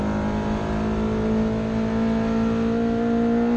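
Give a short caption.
Toyota MR2 race car's engine running hard at high revs, heard from inside the cabin.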